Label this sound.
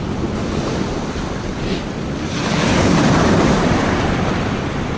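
ocean waves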